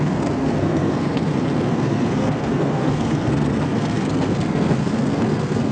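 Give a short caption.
Airbus A300 cabin noise on the runway.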